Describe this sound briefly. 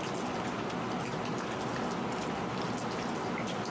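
Steady outdoor background noise with many scattered faint ticks.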